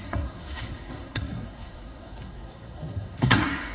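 Wooden knocks and clunks from handling a small organ's wooden case and a long wooden pole: a few light taps in the first second and a half, then one louder clunk near the end.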